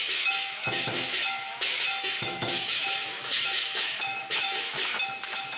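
Traditional Chinese percussion playing a steady beat: drum strokes, clashing cymbals and a ringing metal bell or gong tone.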